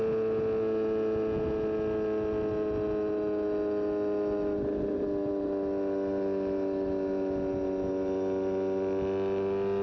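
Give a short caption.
Sportbike's inline-four engine heard from the rider's seat, running steadily at cruising revs on a motorway.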